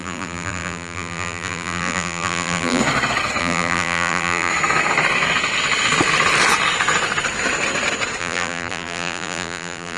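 Hornby OO gauge model train running on the layout's track: the whirr of the locomotive's motor and the rattle of its wheels over the rails build as it approaches, are loudest about two-thirds of the way in as it passes close, then fade.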